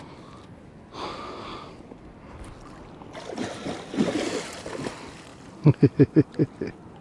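A hooked pike splashing and thrashing in the water. Near the end comes a quick run of about six short, loud pulses, the loudest sound here.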